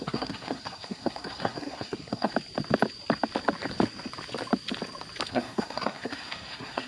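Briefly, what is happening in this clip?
Footsteps of people walking in sandals along a dirt path.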